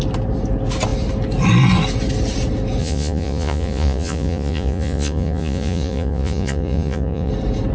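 A man eating a burger: faint wet chewing clicks and smacks over a steady low hum of the car interior, with one brief loud vocal sound about one and a half seconds in.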